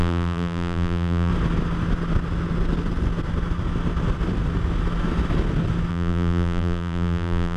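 BMW S1000XR's inline-four engine running at a steady freeway cruise, a constant hum under loud wind and road noise.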